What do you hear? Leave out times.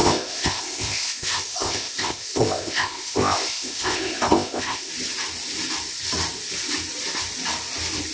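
Wooden spatula stirring and scraping gram flour roasting in ghee in a nonstick kadhai.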